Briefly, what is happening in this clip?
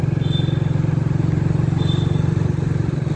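Engine of a motor scooter or motorcycle running steadily under way, with road and wind noise on the microphone.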